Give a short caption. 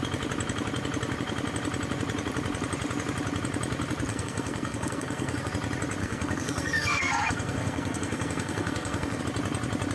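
Single-cylinder diesel engines of two-wheel hand tractors running steadily at working speed as they drag levelling boards through a flooded rice paddy.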